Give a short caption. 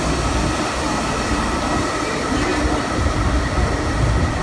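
Yokohama Municipal Subway Green Line 10000 series linear-motor train pulling out of the station. Its motor whine rises as it accelerates, and the running rumble is loudest as it passes.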